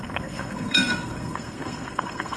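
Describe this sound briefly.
A stockpot of bak kut teh herbal soup bubbling steadily on the stove, with scattered clinks and knocks.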